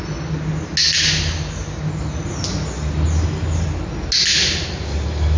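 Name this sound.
clicker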